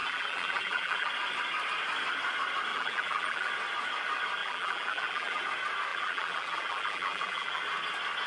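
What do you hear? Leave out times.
Model railway train running along the layout's track with a steady rattle.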